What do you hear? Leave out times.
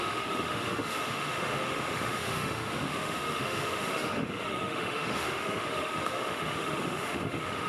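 Small motorcycle engine running at a steady cruise while riding, with road and wind noise and a constant steady whine.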